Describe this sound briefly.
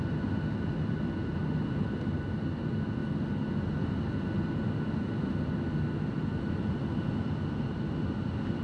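Cabin noise of a jet airliner on final approach: a steady engine and airflow rumble with a thin, steady whine above it.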